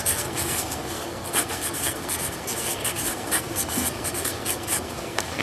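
Pen writing on journal paper: a faint run of short, irregular scratching strokes as a word is written out by hand.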